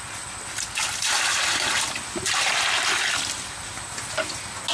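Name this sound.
pouring water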